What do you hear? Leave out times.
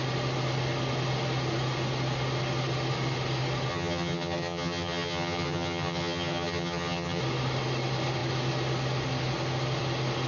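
Chicken stock simmering in a wok over a steady low kitchen hum, with a few light taps and scrapes of a spatula against the wok.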